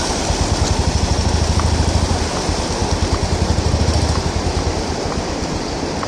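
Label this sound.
motorcycle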